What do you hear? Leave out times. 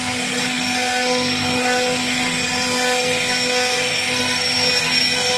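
CNC router spindle running at speed with its bit cutting wood, lowering the flat background of a carved door panel. A steady high whine over continuous cutting noise, with a lower hum that drops out briefly a couple of times.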